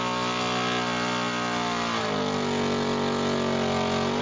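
Big-tyred ATV's engine held at high revs as it fights through deep, thick mud, its wheels churning. The engine note holds steady, drops a little about two seconds in, then dips and climbs again near the end.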